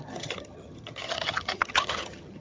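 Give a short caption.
A whole langoustine being bitten and chewed shell and all, its shell crunching and crackling in three bouts.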